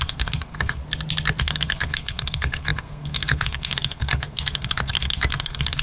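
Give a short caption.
Fast, continuous typing on a CannonKeys Practice 60 mechanical keyboard with Gateron Milky Yellow linear switches in an FR4 plate: a dense run of keystroke clacks, broken by a few brief pauses.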